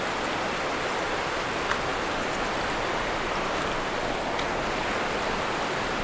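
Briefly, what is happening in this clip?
River rapids rushing over rocks below a footbridge: a steady wash of water noise.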